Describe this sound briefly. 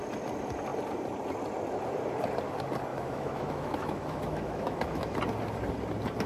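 A 1/8 scale coal-fired live steam train running along its track: a steady rumble of wheels on rail with scattered clicks.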